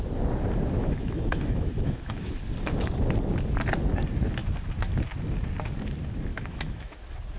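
Wind buffeting a helmet-mounted camera's microphone as a mountain bike rides a dirt trail, with frequent sharp clicks and rattles from the bike and helmet over the rough ground. A voice starts just before the end.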